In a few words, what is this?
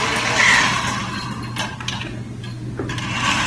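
RC car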